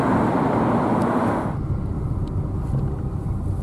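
Road and tyre noise heard from inside a moving car. It drops off suddenly about two seconds in, leaving a quieter low rumble.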